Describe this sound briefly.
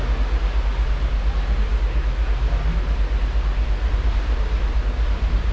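Steady low rumble and rush of the cruise ship Koningsdam under way, heard from its aft balcony: the churning wake and the ship's machinery, with wind fluttering on the microphone.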